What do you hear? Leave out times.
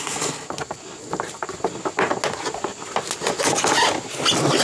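Footsteps scuffing and knocking up a steep, rough hillside path, with irregular clicks and rustling of carried gear.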